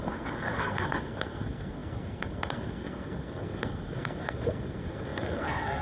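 About eight sharp, isolated clicks from a spinning reel and rod being handled while a hooked sea bass is played, the loudest pair about two and a half seconds in. Faint waterfowl calls near the end.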